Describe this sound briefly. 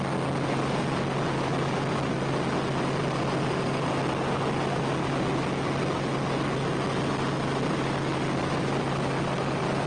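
Helicopter in flight: the steady drone of its engine and rotors, an even rushing noise over a strong, constant low hum.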